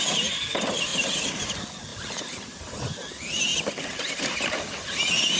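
Electric R/C monster trucks racing over dirt, their motors and gearboxes giving a high whine that rises and falls with the throttle, over the hiss of tyres on dirt. A few sharp thumps as the trucks land off the ramps.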